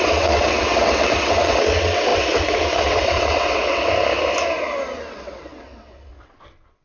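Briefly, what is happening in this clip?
Electric hand mixer with twin wire beaters whipping heavy cream in a glass bowl.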